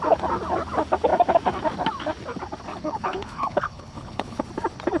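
A flock of red meat chickens clucking and chattering constantly while they feed, with scattered sharp clicks among the calls.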